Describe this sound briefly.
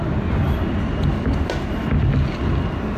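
Inside an R160B subway car pulling into a station: steady running noise of wheels on rail and the car's motors, with scattered clicks and a light wheel squeal.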